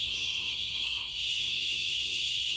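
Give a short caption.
Steady, high-pitched chorus of night insects such as crickets, trilling without a break.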